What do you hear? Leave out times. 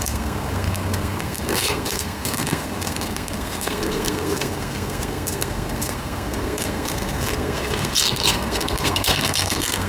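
A sheet of white paper being folded and creased by hand.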